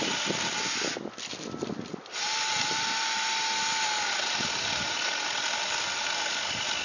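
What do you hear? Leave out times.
Battery-powered 24 V mini one-handed electric chainsaw running and cutting into a tree branch.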